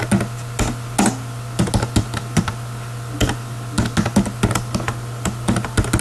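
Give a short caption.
Typing on a computer keyboard.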